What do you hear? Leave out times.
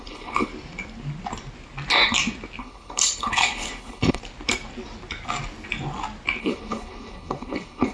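Close-up chewing and biting of a slice of thin-crust pizza: faint crisp crunches and wet mouth clicks.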